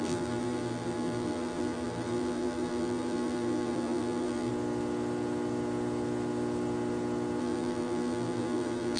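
Steady electrical mains hum with a cluster of steady tones, coming through a turntable's playback chain. About nine seconds in there is a short crackle as the stylus of a Shure cartridge is lowered onto the record.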